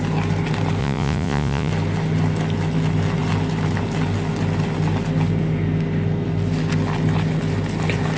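Shaving brush whipping soap lather in a bowl, faint swishing and squelching, under a steady low mechanical hum that throbs rhythmically.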